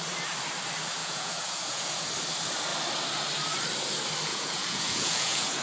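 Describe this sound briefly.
Steady outdoor background noise: an even hiss with a faint low hum and no distinct events.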